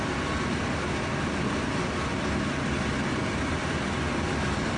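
Steady room noise: an even hum and hiss with no distinct events.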